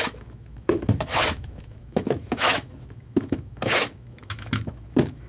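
Packaging being handled: a series of short crinkling, tearing rustles, with a sharp knock or two about half a second in.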